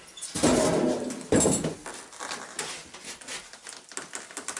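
Two heavy thumps as a tracked motorized tow unit (snow dog) is set down level on a wooden floor, followed by light clicks and rattles from its metal parts.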